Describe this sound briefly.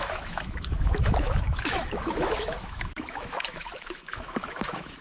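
Kayak paddling: the paddle blades dipping and splashing, with water dripping off them in irregular small splashes.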